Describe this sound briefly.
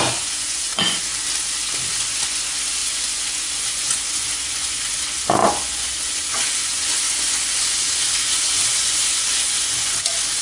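Chicken pieces sizzling in a hot frying pan, stirred and turned with a utensil that knocks and scrapes against the pan now and then.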